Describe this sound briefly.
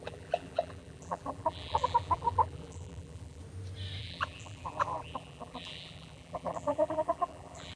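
Backyard chickens clucking in short runs, mixed with scattered sharp ticks of beaks pecking feed from a plastic feeder tray.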